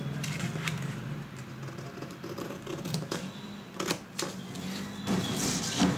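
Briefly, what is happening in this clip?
Scissors snipping through a sheet of paper: irregular crisp snips.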